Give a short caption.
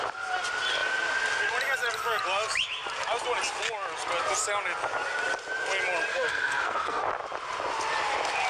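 An emergency vehicle siren wailing.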